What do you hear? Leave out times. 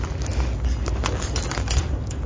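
Wire shopping cart rattling and clicking unevenly as it is pushed along a store floor, over a steady low hum.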